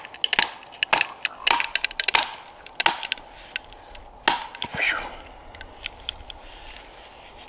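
A wooden baton knocking on the spine of a bushcraft belt knife to drive it through a wrist-thick stick of very dense, dry firewood. There are six sharp knocks about two a second, then one more after a short pause. The wood is slow to split.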